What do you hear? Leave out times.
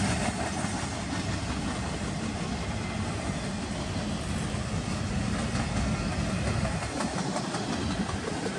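Double-stack intermodal well cars rolling past on steel wheels: a steady rumble and rush of wheels on rail.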